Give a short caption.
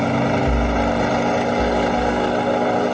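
Propeller aerobatic plane's engine and propeller running steadily.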